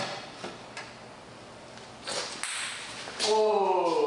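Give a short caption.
Plastic cups being picked up and set down on a table: a few light knocks and taps.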